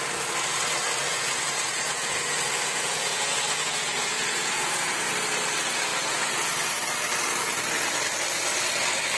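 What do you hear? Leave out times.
Cord-making machine on a sewing-machine table running steadily, its electric motor and rotating shaft giving a continuous mechanical hum and rattle.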